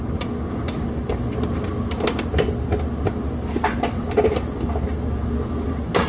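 Scattered, irregular light clicks and taps of a small hex-drive ratchet and its sockets being handled and worked, with one sharper click near the end. The ratchet has failed and freewheels.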